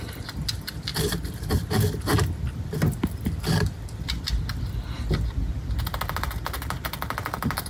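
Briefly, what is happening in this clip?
Syrian hamster gnawing on a bone: faint, irregular crunching clicks of its teeth on the bone.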